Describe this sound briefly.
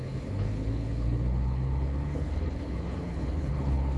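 Low rumble of a car driving through city traffic, heard from inside the vehicle.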